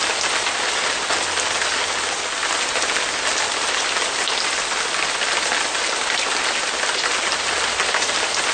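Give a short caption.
A steady, even hiss of water with scattered faint ticks.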